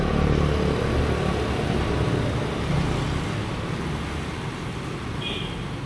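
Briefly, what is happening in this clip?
Street traffic dominated by motorbikes riding past.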